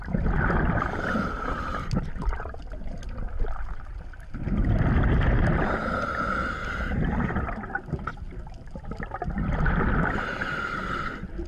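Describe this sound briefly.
Scuba diver breathing through a regulator underwater: five loud rushes of exhaled bubbles gurgling past, with quieter spells between the breaths.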